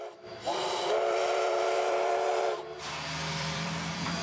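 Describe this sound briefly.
The whistle of D&RGW K-36 2-8-2 steam locomotive #487 sounds two blasts.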